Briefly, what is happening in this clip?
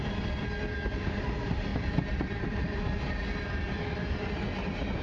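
Freight train of loaded tank cars rolling steadily past close by: a continuous rumble and clatter of steel wheels on rail, with a faint high wheel squeal coming and going.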